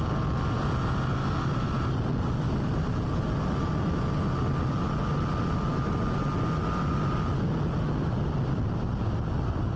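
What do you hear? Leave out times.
BMW E30 race car with an E36 325 inline-six driveline at full throttle.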